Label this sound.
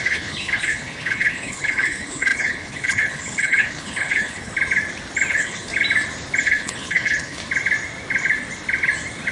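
insect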